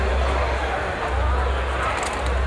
Aarau, Laurenztorgasse, Night before Maienzug, Schweiz - Party atmosphere Aarau
The streets of Aarau are full of people, plastic cups and tin cans are lying on the cobble stones, people once and again kicking them, the night before Maienzug is a large party, well known from other places...
1 July 2016, 00:30